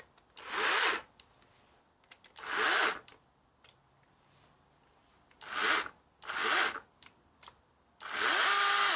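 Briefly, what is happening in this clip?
Bosch AKE 30 Li 36 V cordless chainsaw: five short trigger blips in a row, each spinning the chain up and letting it coast down.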